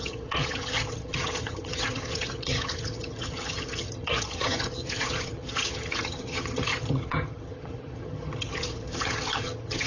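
Wooden spoon stirring raw chicken pieces coated in oil and seasoning in a glass bowl: wet squelching with irregular clicks of the spoon against the glass, pausing briefly about seven seconds in.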